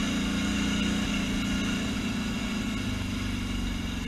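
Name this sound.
ATV engine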